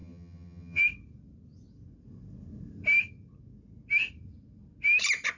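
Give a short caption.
Grey francolin (teetar) calling.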